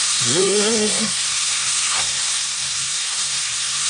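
Chicken pieces sizzling as they fry in a non-stick pan on a portable gas stove, with a few clicks of the spatula against the pan. A short wavering hum about half a second in.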